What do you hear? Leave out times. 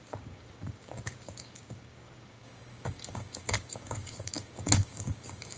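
Shih Tzu gnawing on a hard dehydrated-cheese dog chew.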